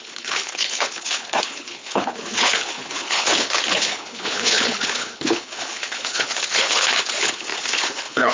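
Bubble wrap crinkling and crackling in irregular bursts as it is pulled open and peeled off a metal-cased instrument by hand.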